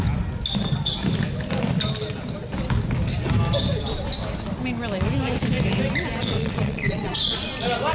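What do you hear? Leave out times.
Basketball game sounds on a hardwood court: spectators talking over a basketball bouncing.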